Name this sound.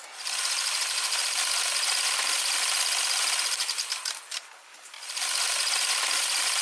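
sewing machine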